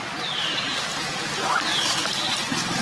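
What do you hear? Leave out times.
Infant macaque giving several short, high, curved squeaking calls, with dry leaves crackling and rustling as the mother moves and walks over them.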